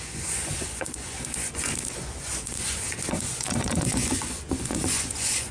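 Irregular light clicks, taps and rustling of objects being handled on a tabletop.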